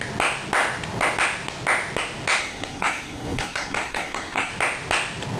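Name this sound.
clapping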